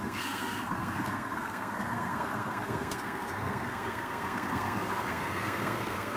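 A steady rushing noise with no clear pitch, stepping up in level as it begins.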